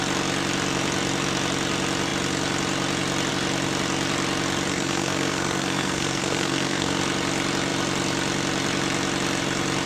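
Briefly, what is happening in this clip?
Caterpillar D2 crawler tractor engine running steadily.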